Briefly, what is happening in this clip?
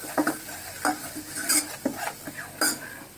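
Steel spoon scraping and clinking against a stainless-steel pot, stirring maida flour as it roasts in ghee for a white-sauce roux, with a faint sizzle underneath.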